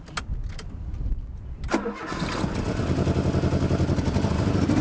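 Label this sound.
car engine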